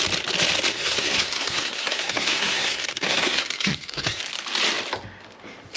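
Plastic-and-mesh bags of potatoes rustling and crinkling as they are handled and lifted out of a plastic wheelie bin into a crate, with a few dull knocks about three and a half seconds in. The rustling dies down briefly near the end, then starts again.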